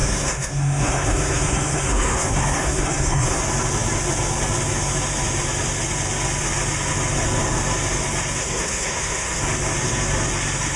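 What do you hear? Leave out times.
Arcair arc cutting torch working on a railroad tie.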